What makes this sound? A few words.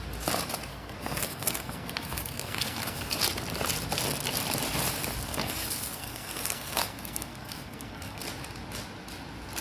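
packaging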